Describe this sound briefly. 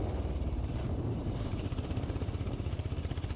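Royal Enfield Himalayan's single-cylinder engine running steadily while the motorcycle is ridden off-road, with a couple of brief sharp clicks early on.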